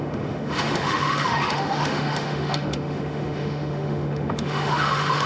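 Spinning reel whining under load as a hooked lingcod is fought up, the whine wavering up and down in two stretches, with scattered light clicks.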